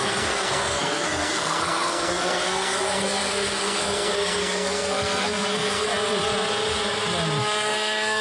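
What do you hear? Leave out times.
Several two-stroke racing kart engines running on the circuit, their pitch rising and falling as the karts accelerate and slow through the corners.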